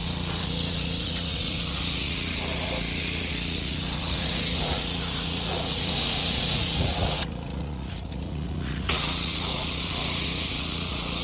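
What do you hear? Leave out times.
A pressure washer runs, with its pump humming steadily under the hiss of water jets blasting from a 16-inch undercarriage cleaner against the car's underside and the concrete.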